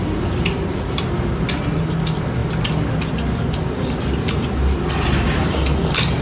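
Eating noises of a meal taken by hand: scattered crunches and clicks of chewing and of fingers working rice in metal plates, with a crisp papad cracker, and one sharper click near the end.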